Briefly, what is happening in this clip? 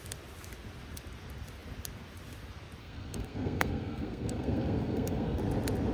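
Small campfire crackling with scattered sharp pops.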